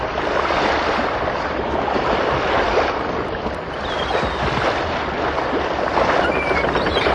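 Steady din of a large ice hockey arena crowd, with a couple of faint short whistles.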